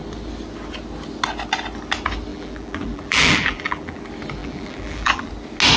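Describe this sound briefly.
Plastic case of a TV remote control being pried apart with a small flat-blade screwdriver: sharp clicks and snaps at irregular intervals, a dozen or so, as the seam is worked open. A faint steady hum runs underneath.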